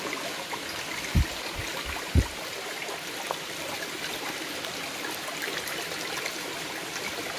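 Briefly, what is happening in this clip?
A small forest stream trickling steadily.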